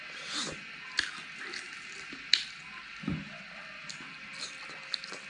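Close-up chewing of crispy deep-fried cicadas: wet mouth and lip smacks with scattered sharp crunches and crackles, over a steady hiss.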